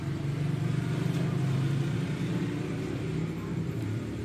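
A low, steady engine-like rumble that eases off toward the end.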